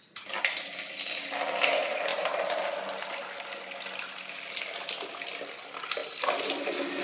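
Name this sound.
water tap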